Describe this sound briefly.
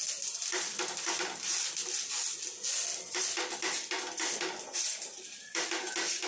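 Wheat-flour adai dough being patted and pressed flat by hand on a pan: an irregular run of soft taps and pats, with brief pauses.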